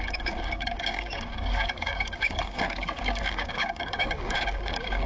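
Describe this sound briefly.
Small off-road vehicle driving fast over dirt, its fat tyre and frame heard up close with a steady high whine over the rush of tyre and wind noise.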